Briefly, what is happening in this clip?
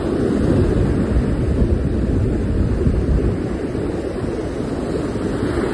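Small sea waves breaking and washing up on a sandy beach.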